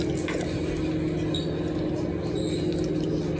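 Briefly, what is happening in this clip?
Wet eating sounds: small mouth clicks and smacks as someone chews sauced barbecue meat and bread, over a steady low hum.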